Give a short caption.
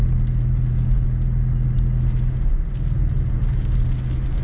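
A car driving on a snow-covered road, heard from inside the cabin.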